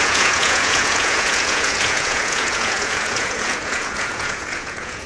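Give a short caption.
Audience applauding.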